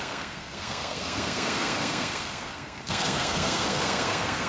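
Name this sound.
waves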